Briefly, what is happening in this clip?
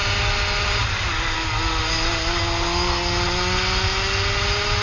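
Rotax Max 125 cc two-stroke kart engine at racing speed, heard from the driver's helmet: its pitch climbs steadily down each straight with no gear-change steps and drops back for the corners, several times over. Heavy wind rumble on the microphone underneath.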